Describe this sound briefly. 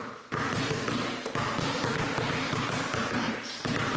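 Two basketballs dribbled at once on a concrete garage floor, a quick, continuous run of bounces.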